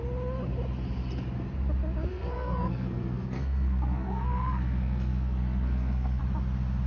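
Chickens giving three short rising calls over the steady hum of a riding mower's engine running.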